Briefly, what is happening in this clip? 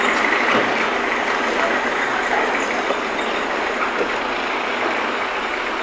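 Steady outdoor background hiss, fading slowly, with no clear single source.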